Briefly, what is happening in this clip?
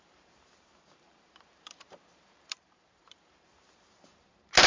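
PPSh-41 submachine gun firing on full automatic: five short bursts.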